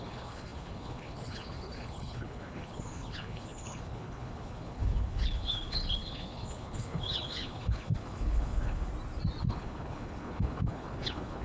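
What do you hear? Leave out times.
Woodland birds chirping and calling, many short whistled notes, over a low rumble.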